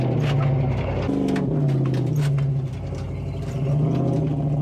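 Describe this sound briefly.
Old carbureted tow truck's engine revving up and down under heavy load while towing a Jeep up a steep rock slope, the revs rising and falling as the driver works to keep it running.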